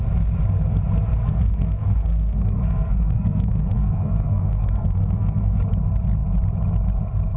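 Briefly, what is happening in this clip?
Light single-engine propeller airplane's piston engine running at low power, heard from outside the airframe as a steady low drone with wind noise.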